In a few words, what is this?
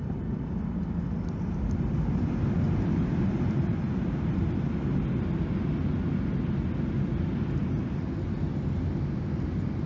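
airplane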